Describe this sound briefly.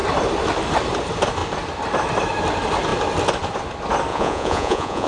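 Passenger coaches of an express train rolling past close by at speed, wheels clattering over the rail joints in a steady clickety-clack.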